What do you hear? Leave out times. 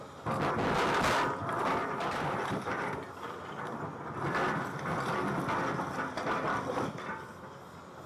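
Caterpillar excavator's steel bucket scraping and crunching through broken concrete rubble over its running diesel engine.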